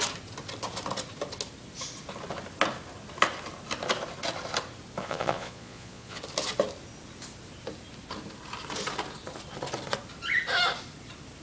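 A small animal scrabbling and rustling inside a cardboard cereal box: irregular clicks, scratches and crinkles of the cardboard, with one short squeaky chirp near the end.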